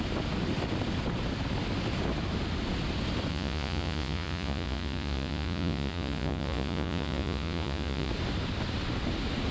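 Steady road and wind noise of a car travelling at expressway speed: tyres on the pavement and rushing air, a constant low noise that does not change.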